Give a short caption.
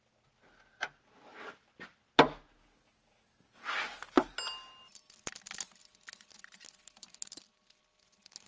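Hand ratchet and socket clicking in short runs, with metal-on-metal clinks, as the water pump bolts on a GM 3.5L V6 are backed out.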